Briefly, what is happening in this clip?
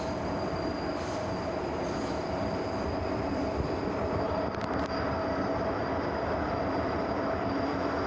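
MTR M-Train electric multiple unit running through a tunnel at steady speed, heard from inside the passenger car: a continuous rumble of wheels and running gear with a steady whine held at one pitch throughout.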